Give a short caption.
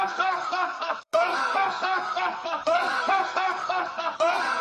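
A man laughing hard and without pause, a rapid chain of short laughs repeated over and over as a looped film clip.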